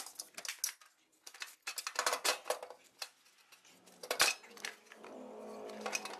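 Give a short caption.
Rusty steel exhaust muffler of a snowmobile being worked back into place in the engine bay by hand: irregular metallic clanks and clinks as it knocks against the surrounding metal.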